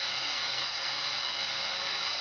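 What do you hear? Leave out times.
Homemade belt-driven wood lathe running at speed, a steady high whine with many tones, while a chisel cuts into the spinning wooden baluster blank.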